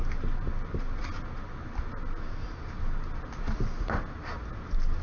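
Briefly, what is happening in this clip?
Hands handling trading cards and plastic card holders: light rubbing and small scattered ticks.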